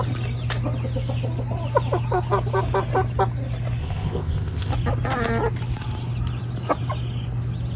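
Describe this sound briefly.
Chickens clucking and calling on and off.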